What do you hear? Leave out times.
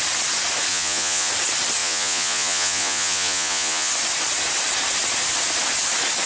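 Steady, loud hiss of sled runners sliding over snow while two dogs pull.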